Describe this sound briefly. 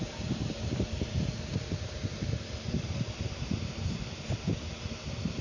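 Low, uneven rumble of moving air buffeting the microphone, with a faint steady hum underneath.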